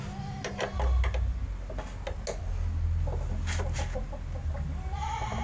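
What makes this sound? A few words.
chicken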